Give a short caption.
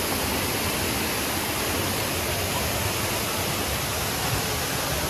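Steady hiss of rushing water, slowly growing fainter, with a few soft low thumps.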